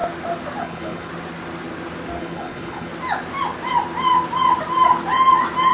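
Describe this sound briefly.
Three-week-old Newfoundland puppy whimpering.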